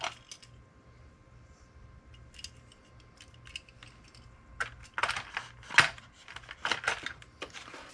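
Clicks and light knocks of a die-cast metal toy truck cab and trailer being handled and set into a cardboard box. A few faint clicks at first, then a cluster of sharper clicks from about four and a half seconds in, loudest about five and a half seconds in.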